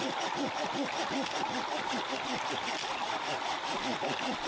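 Small rocky stream running and gurgling steadily, with one sharp click about three seconds in.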